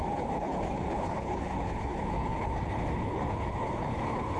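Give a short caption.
Go-kart engine running at high revs, its pitch dipping and rising gently several times.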